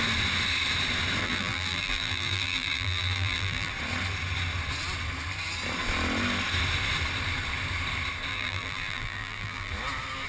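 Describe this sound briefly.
Dirt bike engine revving up and down as it rides a trail.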